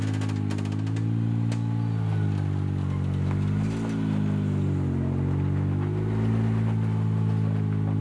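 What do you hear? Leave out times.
Modified Suzuki Jimny JA11's engine pulling at low revs as it crawls up a steep rutted trail, the revs rising and falling again and again as the throttle is worked over the bumps.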